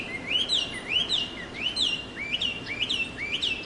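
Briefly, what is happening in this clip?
A songbird singing.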